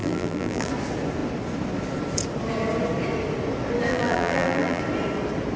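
Indistinct background voices of people talking over a steady room noise, with a brief sharp click about two seconds in.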